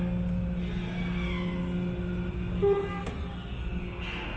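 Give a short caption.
Engines of the ferry "Shimashima Meon" running with a steady low hum.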